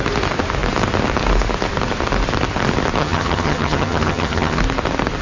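Heavy rain falling steadily, a dense spread of individual drop impacts.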